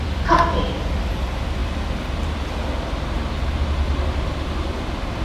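Steady low background rumble, with a brief voice sound about half a second in.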